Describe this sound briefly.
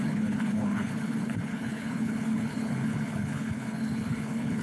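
Steady low hum of running equipment.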